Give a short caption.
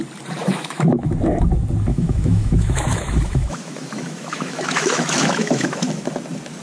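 Knocks and bumps on a plastic fishing kayak with water splashing around it: a few sharp knocks.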